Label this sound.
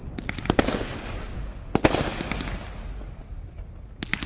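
firework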